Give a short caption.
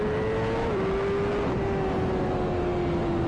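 Honda CBR1000RR-R Fireblade SP's inline-four engine under way.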